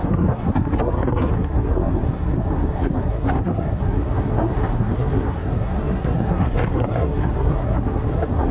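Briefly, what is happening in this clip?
Wind buffeting the microphone of a camera on a road bike riding at about 25 mph: a steady, loud low rumble.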